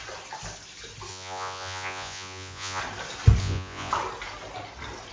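Bath tap running into a bathtub of soapy water, splashing steadily, with a sudden loud thump about three and a half seconds in.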